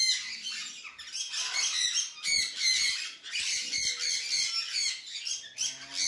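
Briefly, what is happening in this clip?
Lories screeching and chattering almost without a break in shrill, high calls.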